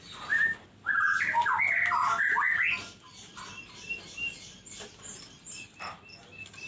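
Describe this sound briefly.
Caged white-rumped shama and oriental magpie-robin calling in about four bursts of rapid chattering notes, with sharp flutters and taps of wings and feet in the cage.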